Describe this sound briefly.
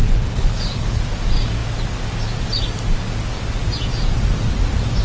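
Outdoor ambience.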